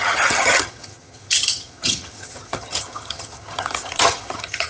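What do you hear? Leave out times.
Plastic wrapping on a trading-card hobby box and its packs crinkling and tearing as it is opened by hand, with scattered sharp crackles and rustles and cardboard handling.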